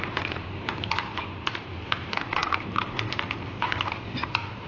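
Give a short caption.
Green mussel shells clicking and clattering against each other and a metal spoon as they are stirred in a pot: many quick, irregular clicks, with a faint steady hum underneath.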